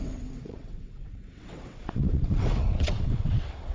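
Wind buffeting the microphone as a low rumble. It is loudest for about a second and a half after the midpoint, with one sharp click about three seconds in.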